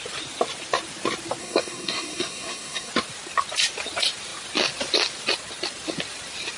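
A person chewing food close to a clip-on microphone: scattered soft wet clicks and mouth smacks, the sharpest around three and a half seconds in.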